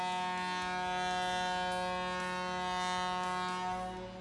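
Ship's horn of the SRB retrieval ship Liberty Star sounding one long, steady blast, which stops about four seconds in.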